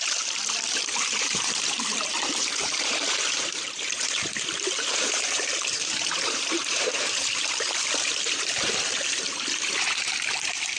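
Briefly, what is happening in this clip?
A crowd of fish thrashing and wriggling together in shallow muddy water, making a steady wet splashing and trickling with many small splats.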